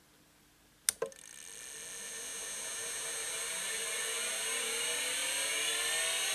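Seagate ST-251-1 40 MB MFM hard drive starting up: two sharp clicks about a second in, then the spindle motor spinning up. Its whine of several tones rises steadily in pitch and grows louder.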